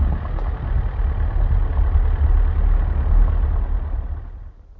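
Car driving slowly along a rough dirt track: a low engine and tyre rumble that drops away sharply about four and a half seconds in.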